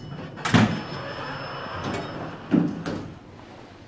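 Dover traction elevator's sliding doors in motion, with a loud clunk just under a second in and another near three seconds. A thin high whine runs beneath and fades out about halfway.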